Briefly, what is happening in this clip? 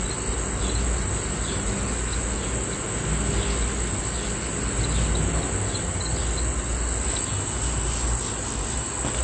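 A cricket trilling without a break, one steady high-pitched note, over a low background rumble.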